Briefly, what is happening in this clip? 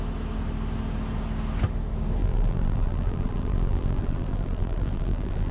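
Car engine running as the car pulls away from a drive-thru window and drives off slowly, a steady low hum.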